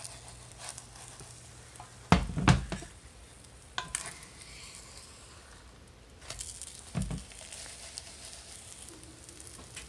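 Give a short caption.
Egg omelette sizzling faintly in a cast iron skillet, with a few knocks and scrapes of a wooden spatula against the pan.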